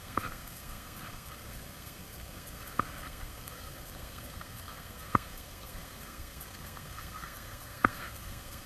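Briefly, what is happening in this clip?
Muffled ride noise picked up by a chest-mounted action camera on an electric scooter: a faint steady whine with a few isolated sharp clicks.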